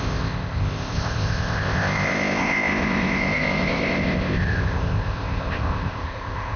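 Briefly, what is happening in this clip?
Iveco side-loading garbage truck's diesel engine pulling away and accelerating up the street, growing louder as it approaches.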